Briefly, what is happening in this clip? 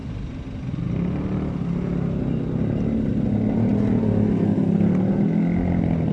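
A motor vehicle's engine runs close by, its pitch drifting up and down.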